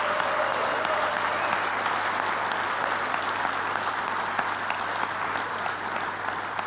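Audience applauding: many hands clapping steadily, starting to die down near the end.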